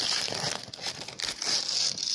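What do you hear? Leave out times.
Crinkly plastic wrapper of a bath bomb being handled and crumpled.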